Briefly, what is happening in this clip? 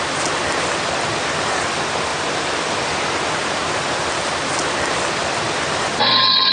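Steady hissing noise.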